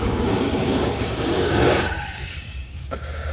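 Knife scraping and spreading ready-made joint compound across a road form. Strongest up to about two seconds in, then fainter.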